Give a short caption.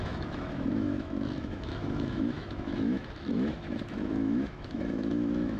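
Dirt bike engine heard from a camera on the bike itself, revving up and down through the gears, with frequent short throttle chops as the rider works along a rough trail.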